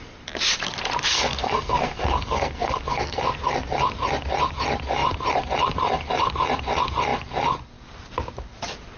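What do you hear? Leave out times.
Smoothing plane blade in a honing guide stroked back and forth on a wet 12000-grit waterstone, the final polishing stage of the bevel.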